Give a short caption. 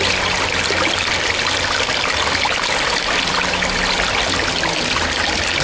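Rushing water at a rocky pool below a small waterfall, giving a smooth, even hiss.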